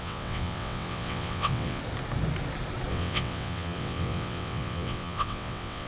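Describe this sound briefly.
Heavy rain falling steadily over a low rumble.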